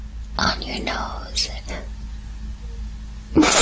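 Soft close-up whispering and small mouth sounds, then, about three and a half seconds in, a sudden loud rush of noise right on the microphone.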